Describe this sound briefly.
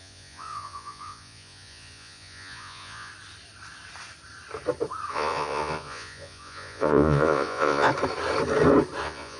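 Zebra doves calling.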